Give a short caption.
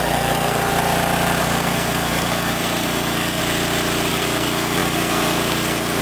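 A pressure washer's engine running steadily.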